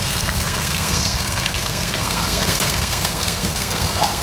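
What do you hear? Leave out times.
Clear plastic bag with a caught fish and water in it being handled at the neck, with a few sharp crinkles and faint water movement over a steady low background rumble.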